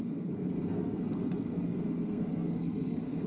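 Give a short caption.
Cabin noise inside a Boeing 737-700 on the ground after landing: a steady low rumble of its CFM56-7B engines and the aircraft rolling along the taxiway.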